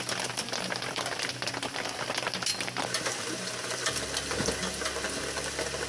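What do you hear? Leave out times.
Rain pattering, with many sharp drop ticks throughout, and canvas fabric rustling as it is handled and unfolded.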